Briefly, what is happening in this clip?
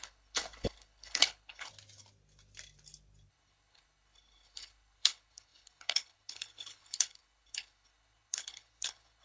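Tablet LCD screens being taken apart by hand: thin metal frames and screen panels clicking, scraping and clattering, with tearing as adhesive layers are pulled apart. The sounds come in irregular bursts.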